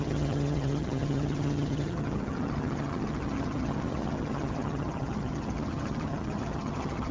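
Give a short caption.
Helicopter rotor and engine running steadily, heard from on board.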